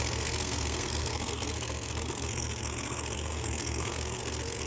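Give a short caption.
Pro Mod drag cars' big V8 engines idling steadily in the staging lanes.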